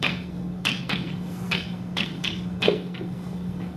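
Chalk tapping against a blackboard as words are written: a quick, irregular series of sharp taps, roughly two a second, over a steady low hum.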